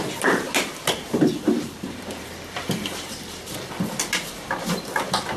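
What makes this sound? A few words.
applause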